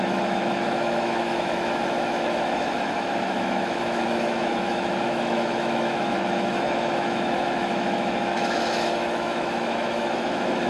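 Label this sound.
sawmill engine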